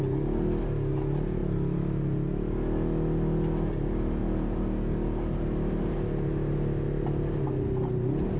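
Side-by-side UTV engine running steadily while driving a rough dirt trail, its pitch dipping and rising a little with the throttle. A few faint clicks come through now and then.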